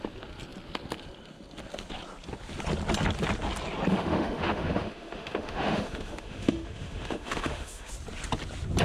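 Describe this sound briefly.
Mountain bike descending a dirt trail: knobby tyres rolling over dirt and dry leaves, the bike rattling and knocking over bumps, with wind rushing on the microphone. The noise surges louder in stretches as speed picks up.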